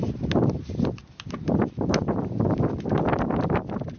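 A thin black plastic seedling pot being squeezed and flexed by hand, crackling and rustling in irregular bursts, as the soil root ball of a cucumber seedling is loosened for transplanting.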